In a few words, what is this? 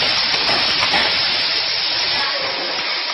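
hiss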